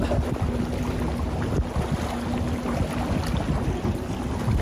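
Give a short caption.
Wind buffeting the microphone in gusts, with a faint steady low hum running underneath.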